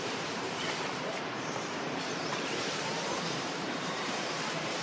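Steady outdoor ambience, an even hiss, with a few faint, short bird chirps scattered through it.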